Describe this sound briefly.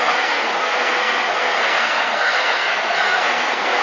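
A level-crossing warning bell rings in an even, repeating rhythm while an approaching train's sound slowly builds.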